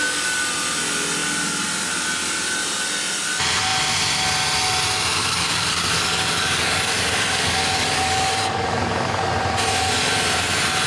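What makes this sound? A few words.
floor sander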